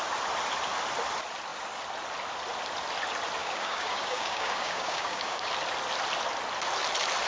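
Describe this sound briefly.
Steady rushing of a shallow stream flowing.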